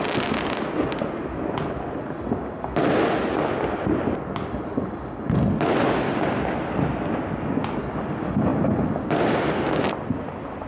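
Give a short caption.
Fireworks and firecrackers going off all over a city: a constant bed of distant bangs and crackling.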